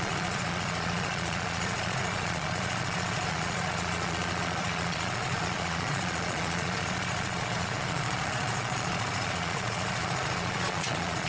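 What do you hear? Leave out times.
Wood-Mizer LT15 portable sawmill's engine running steadily at idle while it warms up.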